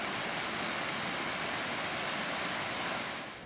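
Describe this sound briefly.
Steady rushing and splashing of a narrow waterfall pouring down a rock face.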